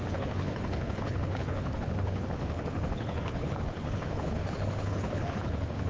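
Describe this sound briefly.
Steady low helicopter rotor rumble throughout.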